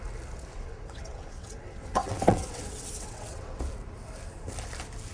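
Water trickling from a tap into a cup, and a hand squishing and stirring a wet paste in a bowl.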